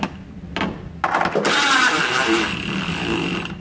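A cordless drill driving a screw into the fridge's sheet-metal rear cover panel. A few brief clicks come first, then the drill runs steadily for about two and a half seconds and stops.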